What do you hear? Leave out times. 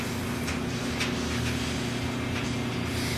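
A steady low hum, with a few short faint clicks over it.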